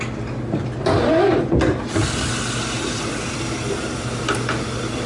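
Kitchen tap turned on about two seconds in, then water running steadily into the sink. Just before it, a short voice-like sound and a sharp knock, and two faint clicks near the end.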